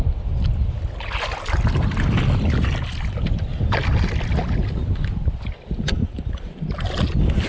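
Wind buffeting the microphone in a steady low rumble, with shallow water sloshing and splashing in several short bursts around a wading angler's legs.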